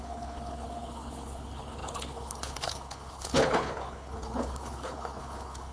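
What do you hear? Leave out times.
Excavator engine running steadily while the building being demolished cracks and crunches.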